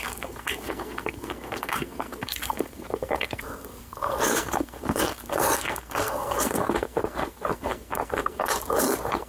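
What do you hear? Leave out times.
Close-miked eating: crisp crunching and chewing of breaded deep-fried pork cutlet with spicy cold noodles, many sharp crunches throughout.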